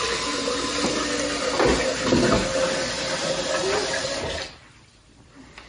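A steady hiss that cuts off suddenly about four and a half seconds in, with two knocks a little past halfway as a wooden spatula and silicone tongs work a pancake on a griddle.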